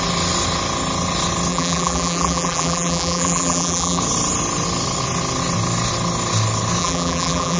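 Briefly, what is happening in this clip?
Steady hiss of a Central Pneumatic airbrush spraying leather dye in long passes, with the low steady hum of the kit's small air compressor running underneath.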